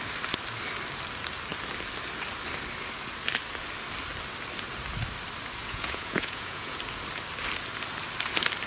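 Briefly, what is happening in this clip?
Footsteps crunching and crackling through dry leaf litter and twigs, at an irregular pace, over a steady hiss.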